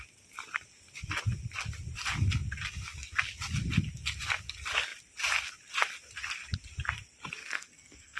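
Footsteps crunching and crackling irregularly on dry leaf litter. A few low muffled sounds come between about one and four seconds in.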